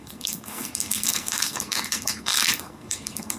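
A plastic candy wrapper crinkling as fingers work it open to get the sweet out, in short irregular crackles.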